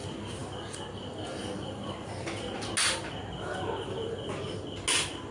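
Two sharp clicks about two seconds apart as hands handle small craft pieces and wire on a mat, over a faint steady background hiss.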